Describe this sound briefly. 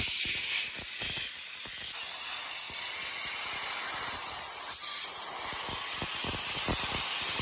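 Handheld spray gun hissing steadily as its jet blasts caked mud off a car A/C blower fan wheel.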